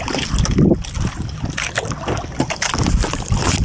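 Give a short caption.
Water sloshing against a small fishing boat's hull, with wind on the microphone and scattered knocks and clatter from handling aboard.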